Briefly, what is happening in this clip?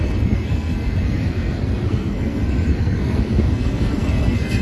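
Double-stack intermodal container freight train rolling past, a steady rumble of steel wheels on rail with a few brief high-pitched squeals.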